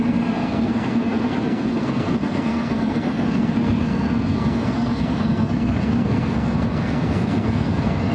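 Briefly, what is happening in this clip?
BNSF double-stack intermodal train's well cars rolling past at speed: a steady rumble and clatter of wheels on rail.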